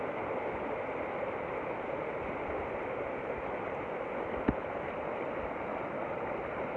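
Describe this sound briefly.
A rocky river running steadily, its water rushing over boulders. A few brief knocks stand out.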